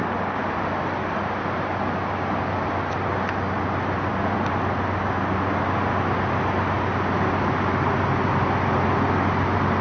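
Steady low rumble of distant road traffic and an approaching P32AC-DM diesel locomotive hauling a passenger train, slowly growing louder, with a few faint short chirps about three seconds in.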